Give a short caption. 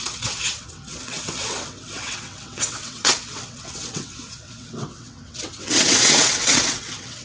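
Tissue-paper and plastic packing stuffing crinkling and rustling as it is pulled out of a leather tote bag, in a string of short crackles.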